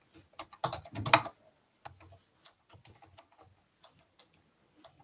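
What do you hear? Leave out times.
Typing on a computer keyboard.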